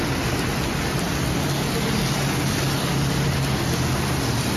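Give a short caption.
Heavy tropical rain pouring onto a wet road and pavement.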